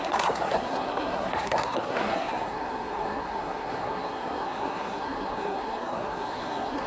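Steady rush of shallow river water flowing around the wading angler, with a few brief clicks in the first two seconds.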